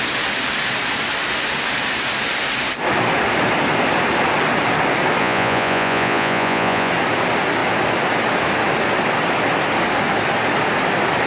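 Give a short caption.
Heavy rain falling steadily on the roof, a constant rushing hiss.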